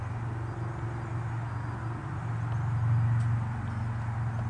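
A steady low mechanical drone, like a distant engine, growing a little louder about three seconds in.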